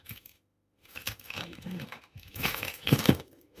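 A bundle of metal keychains, with key rings and clips, jangling and clinking as it is handled and lifted. The jangling starts about a second in and is loudest in the second half.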